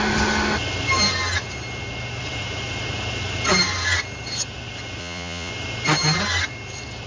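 Table saw running with a steady hum, and three short bursts about two and a half seconds apart as the blade cuts strips off a small square hardwood block.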